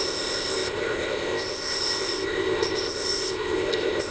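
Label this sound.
bench grinder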